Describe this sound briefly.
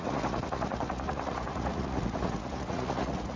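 Rescue helicopter hovering close overhead while it lowers a load on its hoist. The rotor chop and engine run loud and steady, without a break.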